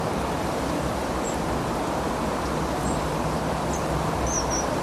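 Steady outdoor background hiss, with a few faint, brief high chirps of distant small birds scattered through it, two close together near the end.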